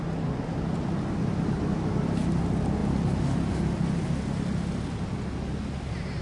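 A road vehicle passing, a low rumble that swells to its loudest about halfway through and then eases off.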